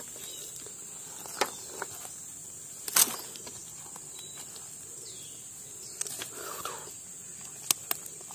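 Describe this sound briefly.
Bare hand digging and scraping in dry, crumbly soil to open an eel burrow.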